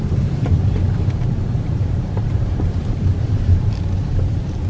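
A car's steady low engine and road rumble, heard from inside the cabin while driving.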